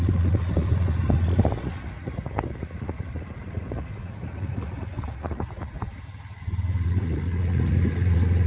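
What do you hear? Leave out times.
Riding in a moving golf cart: a low rumble of wind buffeting the microphone and the cart running over pavement, with scattered rattles and clicks from the cart.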